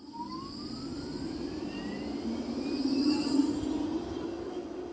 Soundscapes > Urban
final tram 30
tram, hervanta, finland